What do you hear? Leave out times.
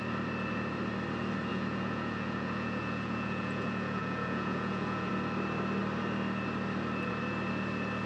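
Side-by-side UTV engine running steadily at an even pitch.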